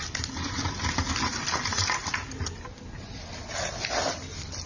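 Dry sappanwood chips rustling and clattering as a hand scoops them from a plastic basin and drops them into a plastic jar: a run of small crisp clicks and rattles.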